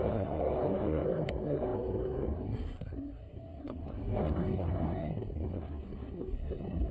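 Wind rushing over an action camera's microphone in paraglider flight: a steady low rumble that eases briefly about three and a half seconds in.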